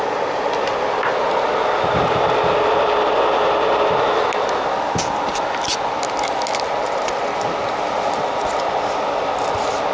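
Steady low hiss with a few sharp clicks and small ticks. The loudest click comes about half a second in, two more come near the middle, and lighter ticks are scattered after them, typical of a handheld camera being moved.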